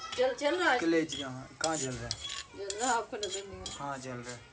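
Steel cooking pots and a pan clinking and scraping as they are shifted on a gas stove, with several sharp clinks, over a wavering pitched sound that rises and falls.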